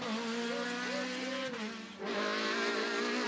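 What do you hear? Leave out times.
Peugeot 306 Maxi Kit Car's high-revving two-litre four-cylinder rally engine driven hard on a special stage over several passes. The revs climb and fall sharply again and again with quick gear changes and lifts off the throttle.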